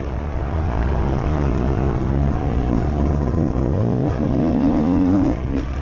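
Two-stroke single-cylinder engine of a 2002 Yamaha YZ250 motocross bike being ridden hard on the track, revving up and down with the pitch rising and falling. The throttle closes briefly just after the start and again near the end.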